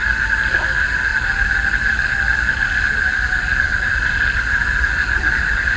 桃米里埔里鎮, Taiwan - Frogs chirping
Frogs chirping, Garbage trucks, Traffic Sound